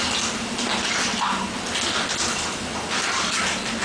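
Lukewarm water sloshing inside a sealed plastic bag of slime powder (Component B) as it is swirled back and forth by hand to dissolve the powder. It comes as several separate swishes about a second apart.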